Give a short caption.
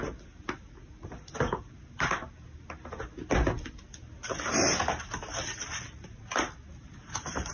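Scattered light clicks, taps and a short rustle of small craft supplies being handled and set down on a desk.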